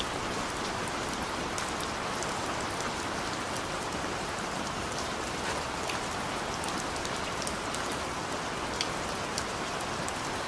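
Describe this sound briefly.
Steady rain: an even hiss with many scattered sharp ticks of single drops striking.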